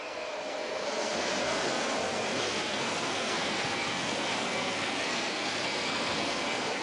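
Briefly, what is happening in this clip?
E7 series Shinkansen bullet train passing through a station at high speed on rain-soaked track: a loud rushing noise of wheels, air and thrown-up water spray.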